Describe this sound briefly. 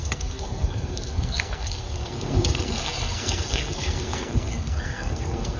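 Lake water splashing and trickling, with wind rumbling on the microphone.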